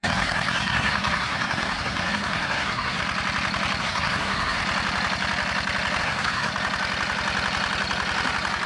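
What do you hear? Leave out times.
Yanmar single-cylinder diesel engine of a two-wheel hand tractor running steadily while plowing wet paddy mud.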